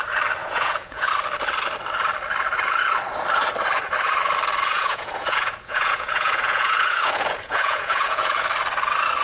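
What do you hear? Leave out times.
Brushed 35-turn 540 electric motor, gears and tyres of a small 3D-printed RC car on rough asphalt, whining and rattling, swelling and fading several times as the car speeds up and slows.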